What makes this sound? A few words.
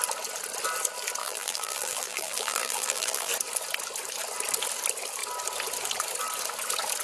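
fountain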